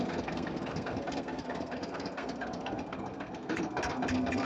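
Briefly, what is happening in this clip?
Vehicle engine running steadily with a fast, even chugging beat while the vehicle moves slowly, swelling a little in loudness a few times.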